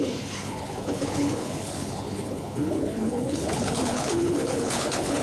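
A flock of red domestic pigeons cooing, short low coos repeating and overlapping. From about three and a half seconds in, louder scuffling with sharp clicks joins in.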